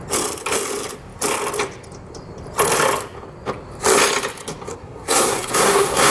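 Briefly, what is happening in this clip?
Milwaukee cordless ratchet spinning a 13 mm socket to tighten a bracket bolt. It runs in a series of short bursts, about six, and the last burst is the longest.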